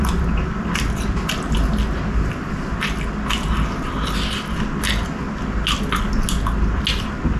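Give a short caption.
Close-miked chewing of a mouthful of chicken samosa with the mouth closed.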